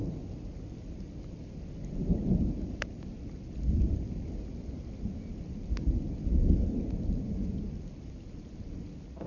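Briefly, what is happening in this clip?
Thunder rumbling in several rolling swells that rise and fade, over steady falling rain.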